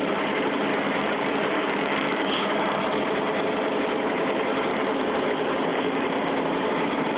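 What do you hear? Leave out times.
Heavy vehicle engine running steadily at a constant speed under load.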